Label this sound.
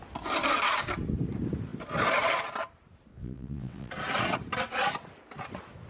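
snow shovel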